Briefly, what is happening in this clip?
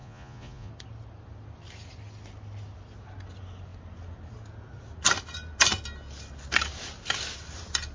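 A metal garden hoe chopping into soil and weeds.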